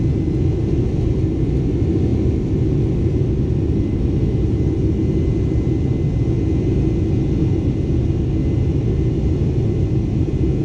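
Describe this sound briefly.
Boeing 747 Combi's General Electric turbofans at climb power after takeoff, heard inside the cabin beside the wing: a steady, loud, low rumble with a few steady hums in it.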